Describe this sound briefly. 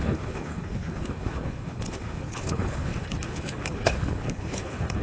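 Mountain bike on a dirt trail, recorded from the rider: tyres crunching over dirt and rocks, with a steady rush of wind on the microphone and scattered clicks and rattles from the bike.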